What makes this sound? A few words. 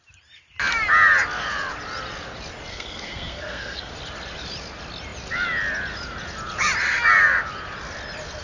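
crow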